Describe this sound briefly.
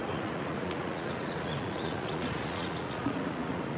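Steady, distant running sound of a JR Freight EF210 electric locomotive and its container train approaching, with small birds chirping over it.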